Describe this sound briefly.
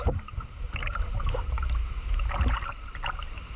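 River water rushing and splashing close to the microphone, with a heavy low rumble and scattered knocks and clicks throughout.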